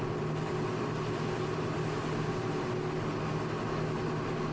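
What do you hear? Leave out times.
John Deere 6930 tractor's six-cylinder diesel engine running steadily under load while pulling a four-furrow reversible plough.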